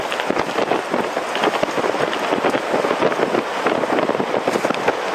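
Hurricane-force storm wind rushing and buffeting the microphone: a loud, dense hiss full of fine crackles, rising and falling with the gusts.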